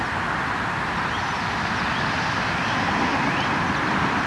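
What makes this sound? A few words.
road traffic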